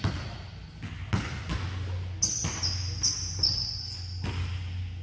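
A basketball dribbled on a hardwood gym floor, a few irregular bounces, with sneakers squeaking sharply several times in quick succession past the middle as the players move.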